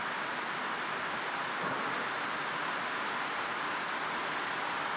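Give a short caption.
Heavy tropical downpour: a steady, dense rush of rain falling on and around a corrugated metal-roofed shed.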